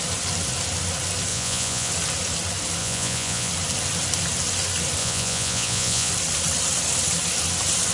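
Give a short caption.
Marinated beef slices sizzling and crackling in butter and marinade in a nonstick frying pan, over a steady low hum.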